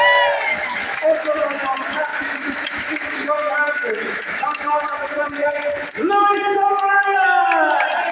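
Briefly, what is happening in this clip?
Stadium football crowd chanting and singing, many voices together over a general roar.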